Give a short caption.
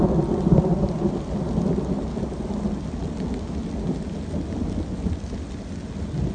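Summer downpour: steady heavy rain hissing down.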